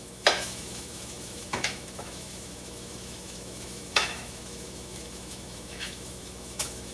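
Onions sizzling faintly in oil in a skillet as they are scooped out with a metal spoon into a bowl. A handful of short, sharp clicks come from the spoon striking the pan and the bowl.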